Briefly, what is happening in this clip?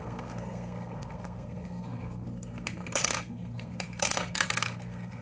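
Marbles rolling and clattering through a plastic marble-run toy, with many sharp clicks as they drop through the tubes and hit the plastic parts.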